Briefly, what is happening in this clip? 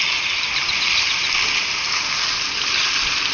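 Fountain jet splashing into a reflecting pool: a steady hissing splash of water that swells a little now and then.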